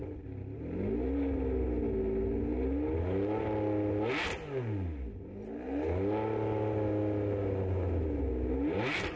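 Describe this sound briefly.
Ferrari 599 GTB Fiorano's 6.0-litre V12 being revved in place. A quick blip comes early.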